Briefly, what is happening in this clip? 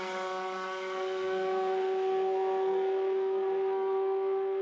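Ferrari F430 GT2/GTC race car's 4-litre V8 at full throttle.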